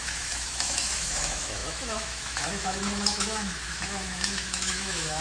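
Green-shell mussels being stirred with a metal spoon in an aluminium wok: the shells clatter and scrape against the pan over a steady frying sizzle. A person's voice holds steady notes in the background from about halfway in.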